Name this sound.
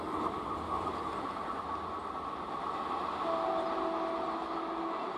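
train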